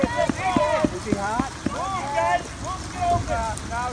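Several high-pitched voices shouting and calling out at a distance, a string of short cries that rise and fall in pitch.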